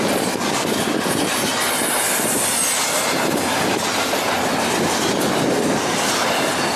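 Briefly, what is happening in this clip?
CN double-stack intermodal freight train rolling past, its well cars carrying containers. Steady rolling noise of wheels on rail, with scattered sharp clicks and a few brief high-pitched wheel squeals.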